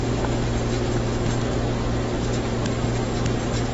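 Pencil writing on paper: faint, irregular scratching strokes as words are written out by hand, over a steady low hum.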